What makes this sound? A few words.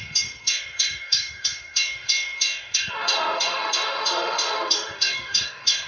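crossing bell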